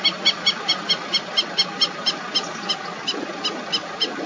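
A bird calling a fast series of short, high notes, about four to five a second, over a faint steady background hiss.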